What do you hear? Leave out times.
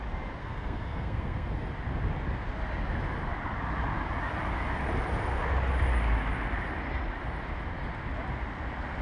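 City traffic noise heard from a moving bicycle.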